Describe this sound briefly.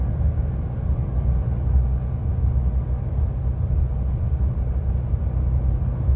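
Volvo B9TL bus's six-cylinder diesel engine heard from inside the passenger saloon, running with a steady low drone as the bus drives along.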